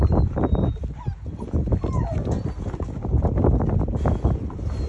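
Six-week-old pointer puppies playing and scuffling on a wooden deck: dense patter and scrabble of paws and claws on the boards, with a couple of short puppy whines.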